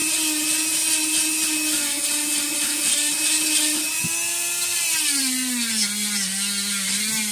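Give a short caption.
Flex-shaft rotary carving tool running with a steady whine as its bit cuts into wood.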